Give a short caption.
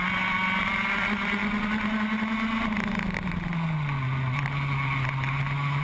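Racing kart engine running at high revs, heard close up from the kart itself. Its pitch falls and rises again several times as the kart slows into corners and accelerates out.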